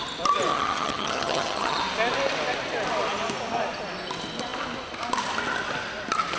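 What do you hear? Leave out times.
Pickleball rally: repeated sharp pops of paddles striking the plastic ball and the ball bouncing on a hardwood floor in a large gym, over a steady background of people's voices.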